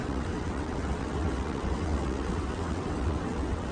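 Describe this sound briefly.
FlowRider surf simulator: a steady, loud rush of water shooting up the sloped wave surface.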